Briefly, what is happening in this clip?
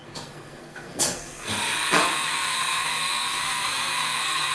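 Haas CNC vertical machining center changing tools: a click.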